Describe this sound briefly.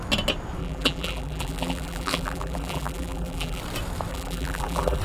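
Metal spatula clicking and scraping against the steel grate of a charcoal kettle grill as hamburger patties are flipped, in scattered short strokes.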